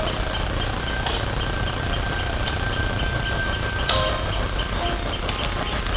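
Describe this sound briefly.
Steady high-pitched insect chorus over a low rumble.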